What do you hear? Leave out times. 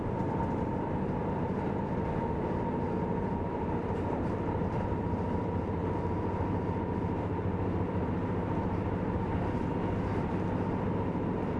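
KiHa 75 diesel-hydraulic railcar running at speed, heard from inside the car: a steady diesel engine drone with the rumble of wheels on rail and a high whine.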